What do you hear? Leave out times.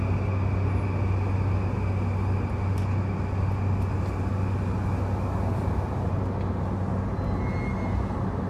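Inside a JR East E235 series electric train: a steady low hum from the car's electrical equipment, with no wheel clatter.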